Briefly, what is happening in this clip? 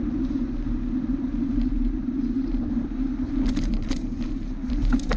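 Steady low rumble of a bicycle riding over paved stones.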